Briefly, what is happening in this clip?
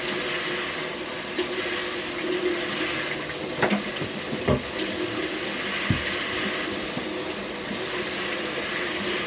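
Bathroom sink tap running steadily.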